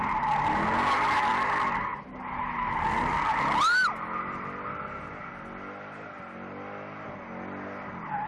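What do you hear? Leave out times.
Race car engine heard from inside the cabin, revving up and dropping back again and again as it accelerates and brakes through an autocross course. BFGoodrich g-Force COMP-2 A/S tires squeal through the corners in repeated stretches.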